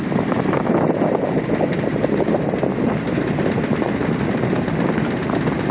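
Wind buffeting the microphone, a steady fluttering rush, on the deck of a sailboat under way in open water.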